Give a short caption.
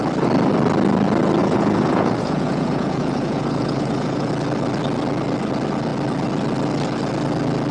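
Fishing boat's engine idling steadily. A few short swells of rushing noise come through.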